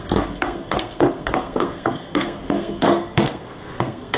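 A kitchen knife knocking against a stainless steel pot as soaking soy chunks are pushed about in the water: a regular run of sharp metal knocks with a short ring, about three a second, pausing briefly near the end.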